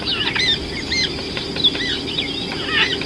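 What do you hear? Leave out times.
Several birds calling at once, a busy chorus of short chirps and whistles, over a steady high-pitched hum.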